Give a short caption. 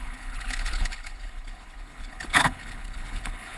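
Downhill mountain bike descending a dry dirt trail at speed: a steady rush of wind on the helmet-mounted microphone and tyre noise, with the bike rattling and a few sharp knocks from bumps.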